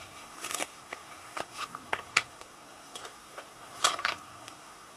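Light clicks and taps of small plastic Playmobil accessories and a paper sticker being handled, a dozen or so scattered clicks with a louder cluster about four seconds in.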